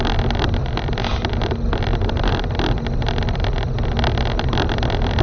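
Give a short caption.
A car driving over a rough, broken unpaved road, heard from inside the cabin: steady engine and tyre rumble with scattered knocks and rattles from the body and suspension over the bumps.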